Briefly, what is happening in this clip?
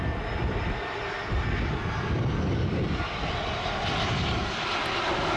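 Airbus A320 jetliner landing: the engines run at low power with a thin whine over a low rumble on approach.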